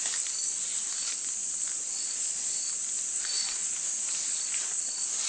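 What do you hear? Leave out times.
Steady, high-pitched chirring of crickets, with a few faint soft ticks.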